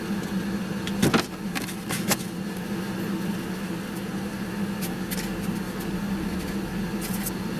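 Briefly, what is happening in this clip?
A steady low hum, with a few short clicks scattered through it.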